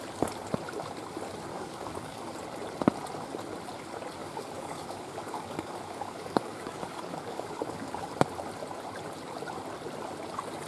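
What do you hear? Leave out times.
Shallow rocky stream trickling steadily, with scattered small splashes and clicks as hands rinse a plastic bag and bottle in the water.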